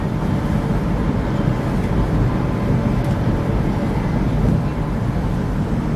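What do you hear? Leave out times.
Cabin noise of a Chinese high-speed train running at about 300 km/h: a steady rumble and rush.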